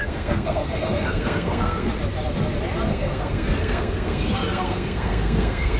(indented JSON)
{
  "title": "Lisbon, Electrico - sound drive",
  "date": "2010-07-03 12:00:00",
  "description": "ambience in tram electrico nr.28 while driving through the city. binaural, use headphones",
  "latitude": "38.71",
  "longitude": "-9.13",
  "altitude": "69",
  "timezone": "Europe/Lisbon"
}